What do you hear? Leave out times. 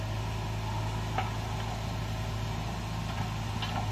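JCB 3DX backhoe loader's diesel engine running steadily under load while the backhoe digs and swings soil.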